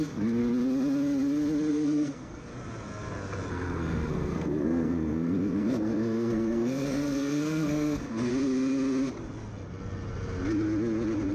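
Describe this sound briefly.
Dirt bike engine revving up and down over and over as the throttle is opened and closed, its pitch rising with each burst and falling back between them.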